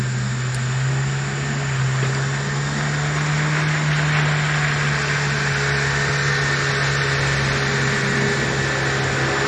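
Boat outboard motor running at a steady speed, a low even hum with fainter higher tones that drift slightly in pitch.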